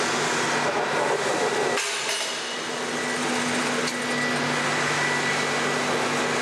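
Forrest Model 236 traveling-table bandsaw running with its 3/4-inch, 8-tooth-per-inch blade while the table is pushed to cut a block of low-density foam, together with a dust-collection vacuum running; a steady hum with a high whine over it.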